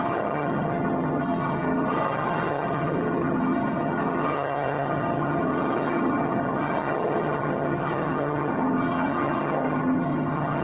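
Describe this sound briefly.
A partial peal of several large church bells cast by the Rincker foundry, ringing together to ring in the Sunday service. Their strokes overlap into a steady, unbroken wash of deep and bright bell tones.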